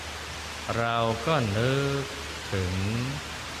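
Steady hiss of rain falling, with a low steady hum beneath it; a man speaks in Thai over it in two short phrases.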